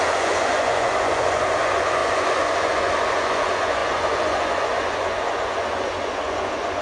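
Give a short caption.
ATR 72-500's twin Pratt & Whitney PW127 turboprop engines and propellers, loud as the aircraft comes in to land and rolls past on the runway.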